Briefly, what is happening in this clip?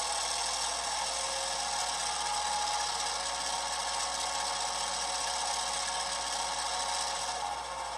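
An HO scale MP15 switcher model's DCC sound decoder plays a diesel engine idling steadily through a tiny onboard speaker. The sound is thin, with almost no bass.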